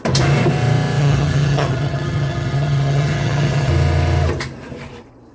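Kenmore top-load washing machine's motor running with a loud, steady hum as the machine is set to spin. About two seconds in a click is heard and a deeper drone joins. It all stops fairly suddenly a little past halfway, at a point when the owner doubts the washer will spin.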